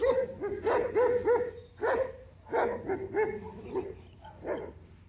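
A dog barking repeatedly in quick runs of two or three barks, stopping about four and a half seconds in.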